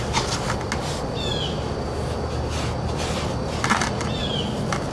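Pieces of heat-treated chert clicking and knocking against each other as they are handled in a sand-filled roaster: a few sharp clinks, the loudest at the start and about four seconds in.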